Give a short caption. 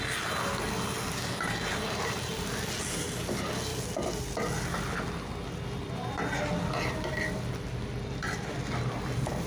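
A spatula stirring and scraping spiced fish roe in a steel karai, with irregular clicks and scrapes of the spatula on the metal over a steady frying sizzle.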